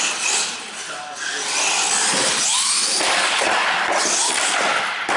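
Radio-controlled monster truck's electric motor whining and revving as the truck runs up a ramp and flips. Its tyres and chassis knock down hard on the concrete near the end as it crashes and tumbles over.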